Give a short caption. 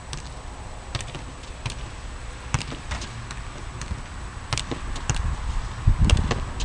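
Football being juggled.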